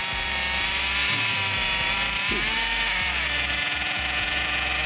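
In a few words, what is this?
RC car engine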